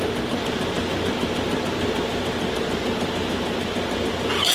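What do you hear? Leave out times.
Miele 6310/6350 bean-to-cup espresso machine making a macchiato. It runs with a steady mechanical hum.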